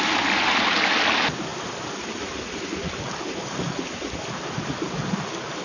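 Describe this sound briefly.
Steady rushing of running water, like a stream.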